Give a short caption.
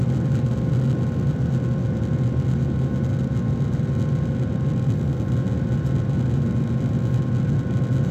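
Cabin noise of a Boeing 737-800 airliner in flight: the steady rumble of its CFM56 jet engines and airflow, with a faint steady whine on top.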